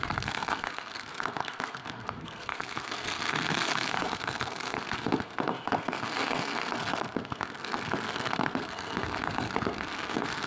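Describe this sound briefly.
Fireworks: a Saturn missile battery firing small rockets in quick succession.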